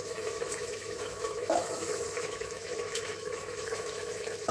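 Kitchen sounds while raw chicken is added to a steel stew pot on a gas stove, over a steady hum. There is a knock about one and a half seconds in, and near the end a loud metallic clank as the stainless steel bowl is handled and put down.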